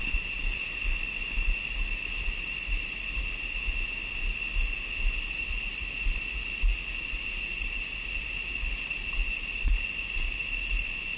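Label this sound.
footsteps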